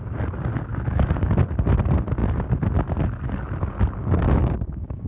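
Wind buffeting the microphone of a camera carried on a moving two-wheeler: a loud, gusty low rumble with crackle. It falls away sharply near the end.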